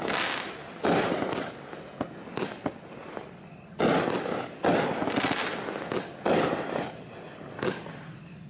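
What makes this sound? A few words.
fireworks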